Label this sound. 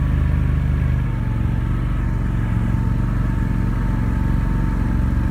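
ATV engine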